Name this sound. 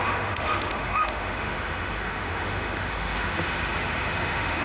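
train horn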